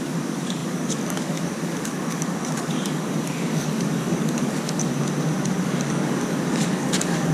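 Steady outdoor background hiss with a thin, steady high-pitched whine and a scattered handful of faint light ticks.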